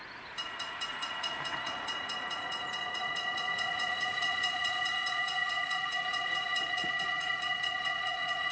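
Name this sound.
crossing bell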